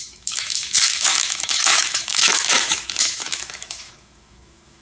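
Foil wrapper of a Yu-Gi-Oh! booster pack being torn open and crinkled as the cards are pulled out: a dense run of sharp crinkles that stops about four seconds in.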